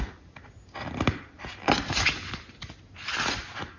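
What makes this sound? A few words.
paper pages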